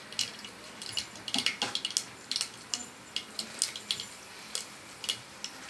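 Mustard and fenugreek seeds crackling in hot oil in a metal pot: irregular sharp pops, several a second, over a light sizzle.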